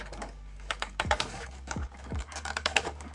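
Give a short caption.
Clear plastic blister tray crinkling and clicking as it is pulled out of a cardboard figure box and flexed in the hands.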